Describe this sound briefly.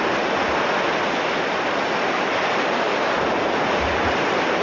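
Sea surf breaking and washing over a rocky shore.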